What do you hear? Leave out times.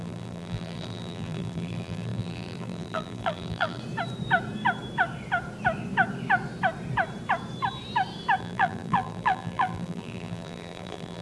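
Wild turkey yelps.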